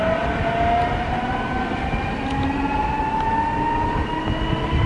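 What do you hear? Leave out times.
Electric motors of an S-Bahn electric multiple unit whining as the train accelerates away from the station, several tones rising slowly and steadily in pitch over a low rumble.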